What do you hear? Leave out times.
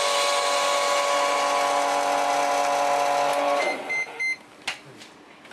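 TOSPACK chamber vacuum packaging machine's pump running with a steady hum and whine.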